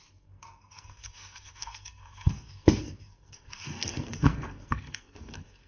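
Plastic clicks and knocks as a reassembled steam iron is handled, turned by its knob and set down on a workbench, with the sharpest knock about two and a half seconds in. Several more knocks and rustles follow as a multimeter is put down beside it.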